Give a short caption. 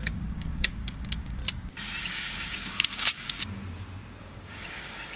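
Street cash machine in use: a run of sharp clicks as the card goes in, over a low traffic rumble.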